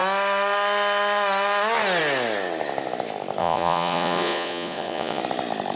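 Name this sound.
chainsaw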